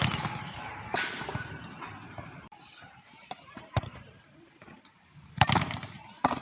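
Football being kicked in bicycle-kick attempts: sharp thuds of the ball being struck and the player landing on artificial turf, loudest near the start and again about five and a half seconds in, with lighter juggling taps between. About a second in there is a brief rattling crash.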